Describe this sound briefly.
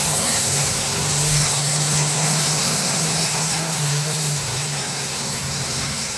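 Diesel pulling tractor at full throttle under load, dragging the weight sled: a steady, loud engine drone with a thick rushing exhaust noise.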